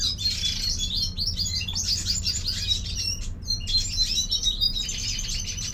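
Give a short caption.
European greenfinch twittering: a continuous stream of rapid chirps and short whistled notes, over a steady low hum.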